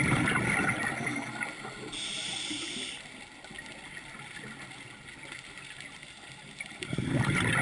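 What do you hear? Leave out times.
Scuba diver breathing through a regulator underwater.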